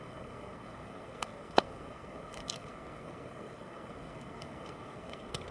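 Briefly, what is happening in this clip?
Bald eagles handling sticks and food in their nest: a few sharp clicks and snaps over a steady background hiss.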